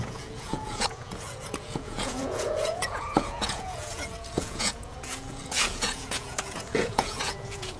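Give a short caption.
Cleavers slicing raw pork liver on wooden chopping boards: a steady run of irregular knocks as the blades strike the wood.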